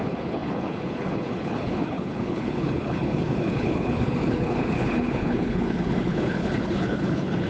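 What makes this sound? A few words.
freight train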